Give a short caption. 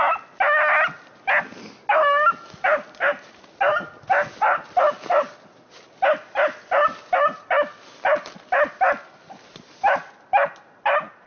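Beagle giving tongue as it runs a rabbit alone.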